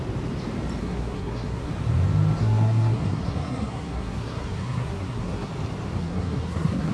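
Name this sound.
rooster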